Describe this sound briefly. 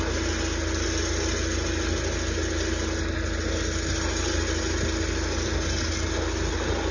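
High-pressure water jet hissing as it sprays onto the underside of a vacuum truck's steel tank, over an engine running steadily at a constant pitch.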